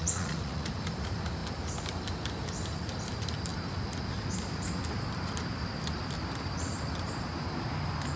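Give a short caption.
Outdoor summer ambience.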